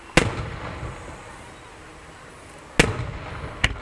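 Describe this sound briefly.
Aerial firework shells bursting overhead.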